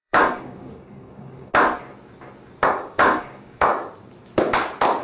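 A slow clap: a few people clapping hands, single sharp claps with a short echo, more than a second apart at first, then quickening into faster clapping near the end.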